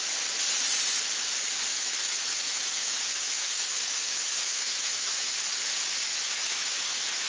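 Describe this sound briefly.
Waterfall.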